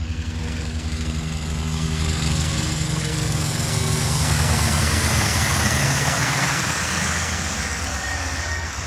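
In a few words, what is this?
aircraft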